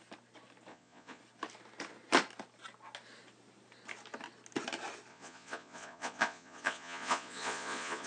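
Cardboard trading card box being opened by hand: scattered sharp snaps and clicks, the loudest about two seconds in, with its clear plastic insert and card packs crinkling and rustling.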